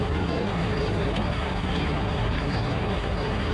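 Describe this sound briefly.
A boat's engine runs with a steady low hum under heavy wind noise on the microphone.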